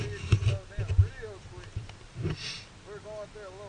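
Indistinct talking in a fairly high voice, with heavy low thumps on the microphone in the first second or so and a short hiss a little past the middle.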